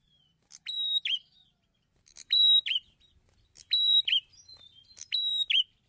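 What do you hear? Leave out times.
Caged prenjak (a rufous-headed tailorbird) calling over and over.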